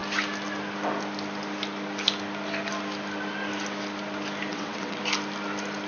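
Raw fish pieces being mixed with salt and black pepper in a glass bowl with a silicone spatula: faint wet squishing and a few light clicks of the spatula against the glass, over a steady low hum.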